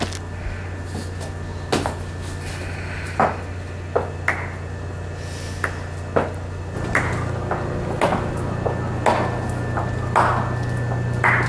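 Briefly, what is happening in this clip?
A low steady hum with sharp knocks over it.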